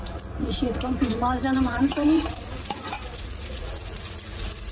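Sliced onions frying in hot oil in a steel kadhai, with a metal ladle clicking and scraping against the pan as they are stirred. The sizzle grows stronger about two seconds in as the onions go into the oil.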